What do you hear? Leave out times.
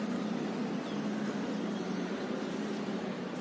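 Steady low background hum throughout.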